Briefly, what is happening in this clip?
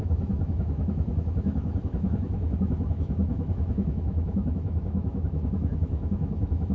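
Ship's diesel engine running steadily: a deep, unbroken drone with a fast, regular throb.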